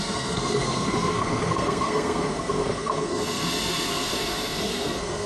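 Underwater sound picked up through a dive camera's housing: a steady hiss, with a brighter, louder hiss lasting about a second and a half a little after the middle, typical of a scuba diver's open-circuit regulator during an inhale.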